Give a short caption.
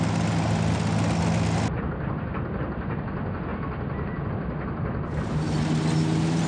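Fordson Super Dexta's three-cylinder diesel running under load, driving a side-mounted JF MS5 combine harvester as it threshes wheat.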